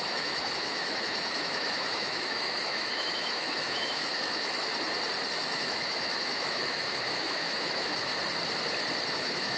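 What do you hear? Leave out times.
Steady chorus of insects trilling, like crickets, with a fast, even pulsing and a constant high pitch.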